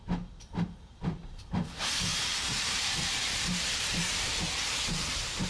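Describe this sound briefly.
Steam locomotive working up the line towards the listener.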